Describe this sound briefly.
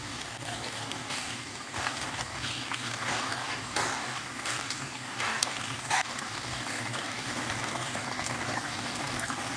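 Pot of egusi soup simmering on a gas hob, a steady bubbling hiss, while a spatula stirs through it and clicks against the pan a few times.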